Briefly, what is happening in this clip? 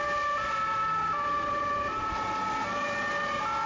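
Ambulance's German two-tone siren sounding its alternating high and low notes while driving on a wet road.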